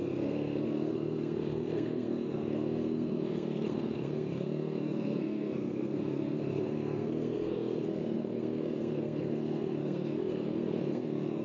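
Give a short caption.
Honda Win 100 motorcycle engine running as the bike rides a rough dirt track, its revs rising and falling.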